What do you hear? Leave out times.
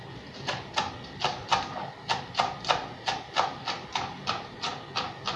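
Kitchen knife chopping spring onions on a plastic cutting board.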